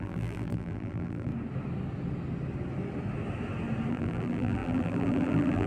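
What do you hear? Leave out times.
Diesel engines of a tracked excavator and a Tata Prima tipper truck running steadily.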